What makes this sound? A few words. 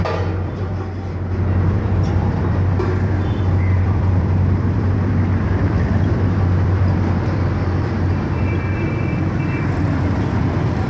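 road roller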